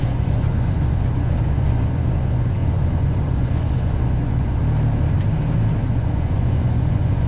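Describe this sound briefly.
Off-road Jeep engine running steadily at low revs.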